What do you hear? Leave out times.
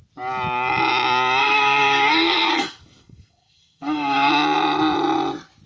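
Dromedary camel calling repeatedly during mating.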